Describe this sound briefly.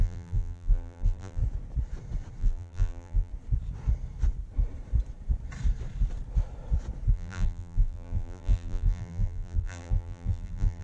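Footsteps of a climber walking uphill.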